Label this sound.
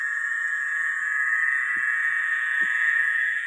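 insect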